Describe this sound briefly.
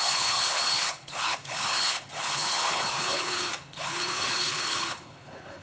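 Makita 12V cordless drill run with no load in a series of short bursts, the motor whining up to speed and winding down each time.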